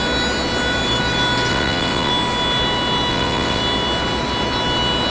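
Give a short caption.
Electric drive motors of a power-wheelchair-based robot running as it rolls and turns: a steady whine of several high tones over a low hum.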